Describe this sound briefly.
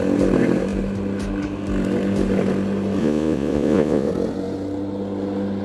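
Max Green corded electric lawn mower running as it is pushed over grass: a steady motor-and-blade hum with some scraping and clatter from the cutting.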